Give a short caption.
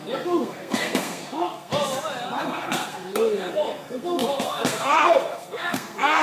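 Boxing gloves striking Thai pads during Muay Thai pad work: repeated sharp smacks at irregular intervals, over a background of men's voices.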